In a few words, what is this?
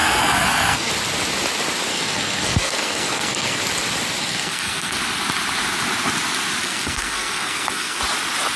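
river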